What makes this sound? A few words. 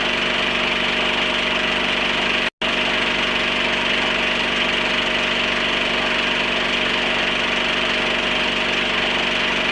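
hum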